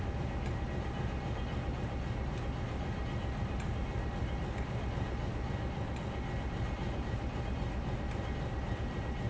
Blenheim Road, Christchurch, New Zealand - Diesel train engine in NZ Railways workshop
Climbed on the wall next to The Warehouse's carpark to record the engine using a Zoom H4n